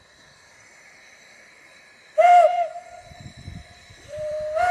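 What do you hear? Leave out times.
Steam whistle of the Mh.1 narrow-gauge steam locomotive giving two blasts as the train sets off.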